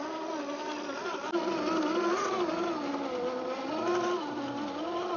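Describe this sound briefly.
Axial SCX10 II RC crawler's electric motor and gearbox whining, the pitch rising and falling as the throttle is worked while it crawls over rocks.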